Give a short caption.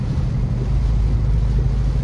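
Car driving on a rain-soaked road, heard from inside the cabin: a steady low engine hum with road noise from the tyres on the wet pavement.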